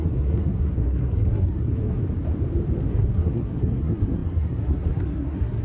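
Outdoor wind on the microphone beside open lake water: a steady low rumble.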